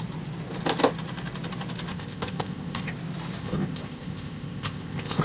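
A few light clicks of wire ends being worked into screw terminals with a small screwdriver, over a steady low hum.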